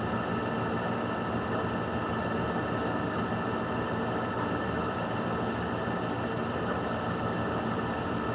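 Steady background hum with a few faint constant tones, unchanging throughout, with no distinct events.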